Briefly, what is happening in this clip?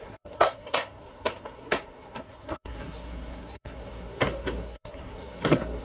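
Hard plastic food containers clacking and knocking as they are handled and set down, in a string of sharp separate clicks.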